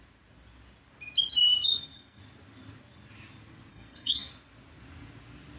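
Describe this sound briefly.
European goldfinch calling.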